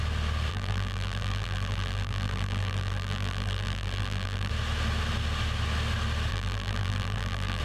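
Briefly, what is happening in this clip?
Single-engine light aircraft's piston engine and propeller droning steadily in cruise flight, heard from a camera mounted outside under the fuselage, with a rush of passing air over the low drone.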